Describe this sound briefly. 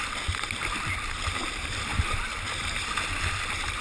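Kayak paddling down a river: rushing, churning water around the plastic kayak's hull with the splash of paddle strokes.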